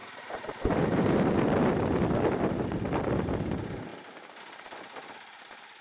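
Loud riding noise from a Honda Rebel 250 motorcycle on the road, wind rush and engine together, picked up by a handlebar-mounted camera. It surges sharply about half a second in, holds for about three seconds, then eases to a lower steady level.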